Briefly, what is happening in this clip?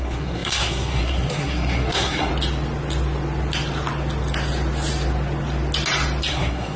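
Eating by hand from a stainless steel plate: fingers mixing rice and curry, with scattered sharp clicks and clinks against the plate and chewing, over a steady low hum.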